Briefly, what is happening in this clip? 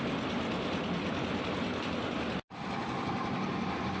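Engine of a portable concrete mixer with a bucket lift, running steadily under load.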